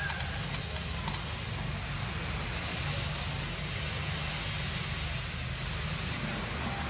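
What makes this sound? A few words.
background noise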